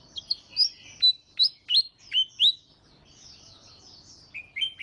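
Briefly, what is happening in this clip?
Caged pied fantail singing.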